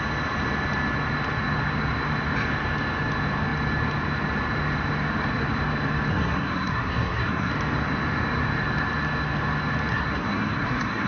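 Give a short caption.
HO scale model diesel locomotive running steadily, its sound decoder giving a diesel engine rumble with a constant high whine.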